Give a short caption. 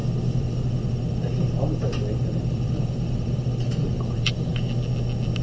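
Steady low hum of room tone.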